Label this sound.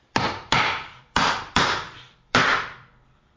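mallet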